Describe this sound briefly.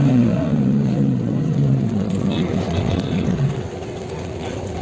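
Lamborghini Huracán's V10 engine being free-revved while the car stands still.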